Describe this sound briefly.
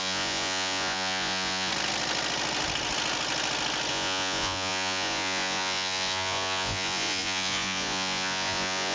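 Tractor engine running steadily with a fast, even clatter at idle.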